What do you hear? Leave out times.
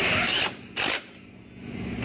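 A power tool run in many short bursts, often two or three in quick succession, over a steady mechanical hum.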